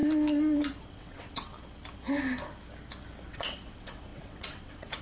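A woman humming short, closed-mouth "mm" sounds of enjoyment while chewing, the longest lasting about a second. A few faint sharp clicks come in between.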